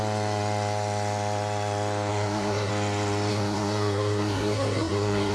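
Small outboard motor on an inflatable boat running steadily under way, with a brief dip in engine speed right at the start before it picks back up.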